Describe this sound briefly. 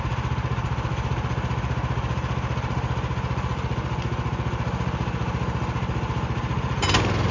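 Woodland Mills HM126 sawmill's Kohler engine running steadily, not cutting, with a few light knocks of a board being handled.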